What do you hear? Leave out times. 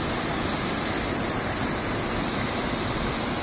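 Waterfall with several streams of water pouring down: a steady, even rush of falling water.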